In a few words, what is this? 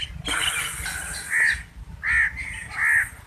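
crow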